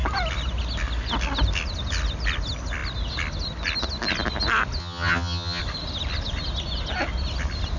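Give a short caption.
A brood of mallard ducklings peeping continually while they feed, many short high falling peeps overlapping one another. A few short sharp sounds cut in.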